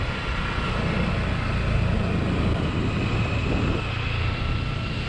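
Sport motorcycle, a Kawasaki Ninja 300, running at road speed with wind rushing over a helmet-mounted camera's microphone; the sound stays steady.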